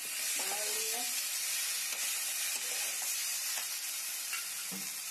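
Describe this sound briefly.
Yardlong beans, potatoes and tomatoes sizzling in oil in a metal kadhai while a flat metal spatula stirs them, scraping and clicking against the pan.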